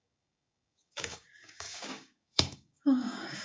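Tarot cards being handled: short rustles of cards and hands, a sharp click about two and a half seconds in, and a longer rustle near the end, after a second of dead silence.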